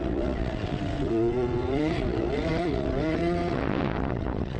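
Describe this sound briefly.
Dirt bike engine heard close, from the camera rider's own bike, revving up and falling back again and again as the throttle opens and closes and gears change. Distant engines from the other bikes blend in underneath.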